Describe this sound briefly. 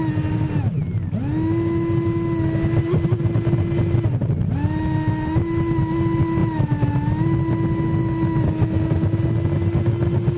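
UL-1 RC hydroplane's motor running, heard from a keyfob camera taped to its deck: a steady whine over rushing water.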